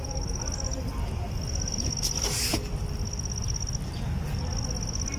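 An insect trilling in high-pitched bursts about a second long, repeating roughly every one and a half seconds, over a low rumble. A brief hiss comes about two and a half seconds in.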